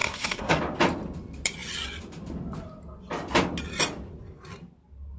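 A utensil stirring a vinegar-and-sugar sauce in a bowl, with irregular clinks and scraping against the bowl as the salt and sugar are dissolved. The clinking dies down near the end.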